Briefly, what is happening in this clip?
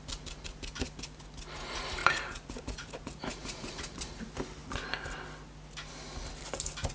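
Paintbrush dabbing paint onto embossed foam-board cobblestones.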